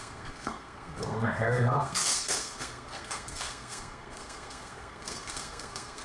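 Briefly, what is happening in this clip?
Trading cards being handled in plastic sleeves and holders, with foil packs set down on the table: scattered rustles, crinkles and light clicks of plastic and foil.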